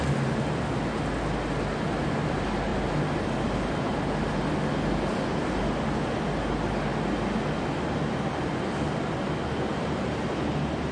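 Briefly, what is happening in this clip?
V/Line diesel passenger train moving past close alongside the platform: a steady low engine hum under a constant rumble of wheels on rail.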